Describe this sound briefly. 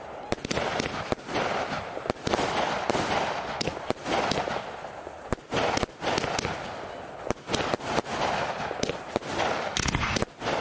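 Aerial fireworks display.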